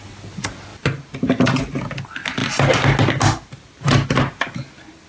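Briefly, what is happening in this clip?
Irregular run of short plastic clicks and knocks from hands handling a plastic wall-plate dimmer switch and its cable connectors on a table.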